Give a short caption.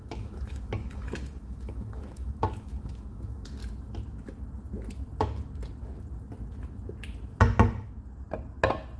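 A utensil knocking, clinking and scraping against the side of a large stainless steel stockpot while jute leaves (saluyot) in broth are stirred and mashed. The knocks come irregularly.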